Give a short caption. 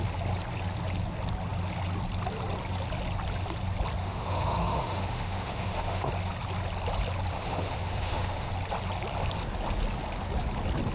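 Water rushing and splashing along the hull of a J-35 sailboat under sail, over a steady low rumble.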